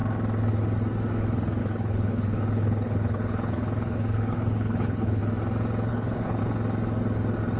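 ATV engine running at a steady cruising speed, heard from on board, a constant low hum that holds one pitch throughout.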